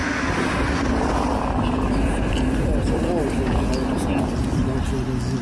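Street ambience: steady road-traffic rumble with people talking nearby.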